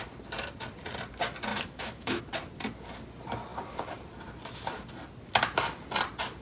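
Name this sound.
scissors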